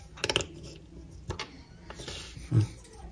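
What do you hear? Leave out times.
Soft clicks and light handling of small plastic Lego minifigure parts being fitted and adjusted by hand.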